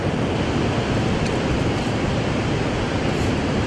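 Steady, even rushing noise at a constant level, with no distinct knocks or voices.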